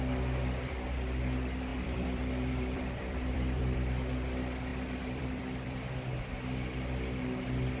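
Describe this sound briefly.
A steady low mechanical hum with an even hiss over it, unchanging throughout.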